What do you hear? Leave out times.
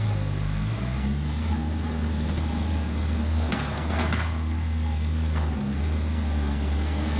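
Bobcat 463 skid steer's diesel engine running, its pitch rising and falling as the machine drives and turns.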